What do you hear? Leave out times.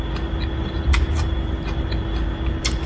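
A person quietly chewing a mouthful of seasoned chickweed salad, with a few faint soft clicks scattered through.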